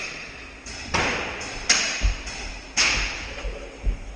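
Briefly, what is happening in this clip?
Paintball markers popping in scattered shots, with paintballs smacking the arena's walls and props and the player's footsteps thudding, all echoing in a large indoor hall.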